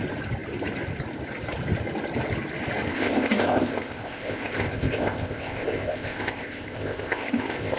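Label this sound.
water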